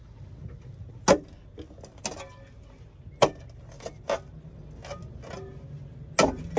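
Pick mattock chopping into root-packed debris in a manhole: sharp blows every second or so, a few of them ringing briefly where the blade hits hard material.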